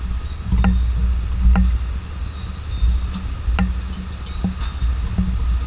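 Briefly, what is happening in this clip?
Steady low rumble of engines idling, with a series of sharp knocks from footsteps on the horse van's floor.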